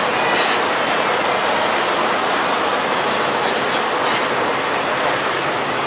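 Steady street traffic noise from passing road vehicles, an even wash of sound without breaks.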